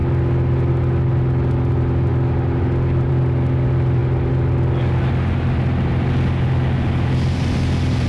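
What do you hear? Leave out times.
Piper PA-28 Arrow's engine and propeller heard from inside the cabin in flight: a loud, steady drone with a strong low hum.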